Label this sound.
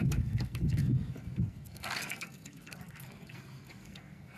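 water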